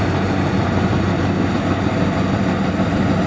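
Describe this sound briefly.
Kubota DC70 rice combine harvester running steadily as it cuts and threshes rice in the field, a continuous deep engine hum with the machine's mechanical noise over it.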